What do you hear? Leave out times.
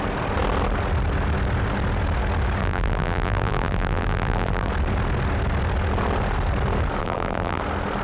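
Helicopter in flight: a steady engine and rotor drone with several constant hum tones under it, its balance shifting slightly a few times.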